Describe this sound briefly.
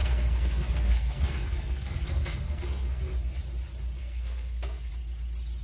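Car engine and road noise heard from inside the cabin as a steady low rumble. The car drives along.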